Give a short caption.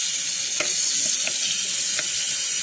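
Tap water running steadily in a sink, the stream pouring onto a paint brush's bristles and splashing off as a hand works the paint out.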